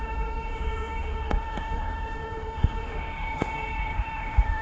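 Civil-defence siren sounding one unbroken steady tone: the alarm that marks 'W' Hour, the start of the Warsaw Uprising. A few sharp clicks and a low rumble of wind on the microphone lie under it.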